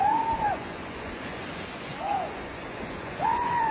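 Rushing floodwater of a river in spate, a steady noise throughout, with three short high-pitched calls that rise and fall: one right at the start, one about two seconds in and a longer one near the end.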